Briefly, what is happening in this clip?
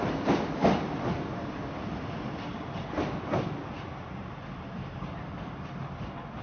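Class 175 diesel multiple unit running in along the platform.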